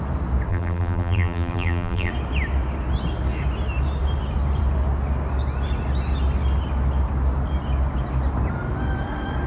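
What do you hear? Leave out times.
Steady low outdoor rumble of wind and water. Birds call over it.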